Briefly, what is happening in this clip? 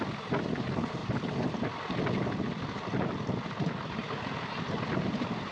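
Wind rushing over the microphone along with the running noise of a moving train, with many small knocks and rattles.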